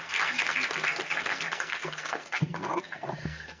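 Audience applauding in a large conference hall, the clapping thinning out and dying away near the end.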